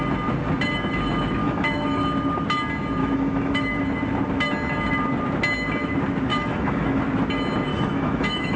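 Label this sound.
train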